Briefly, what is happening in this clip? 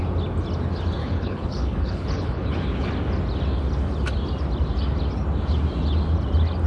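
City park ambience: a steady low rumble of distant traffic, with small birds chirping throughout.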